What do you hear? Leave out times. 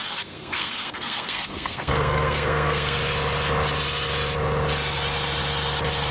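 Angle grinder grinding on a steel truck frame, running on and off with brief dips in between.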